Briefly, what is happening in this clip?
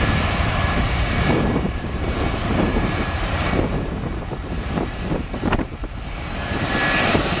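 Jet airliner engines on an airport's runways and taxiways, heard as a loud steady rumble.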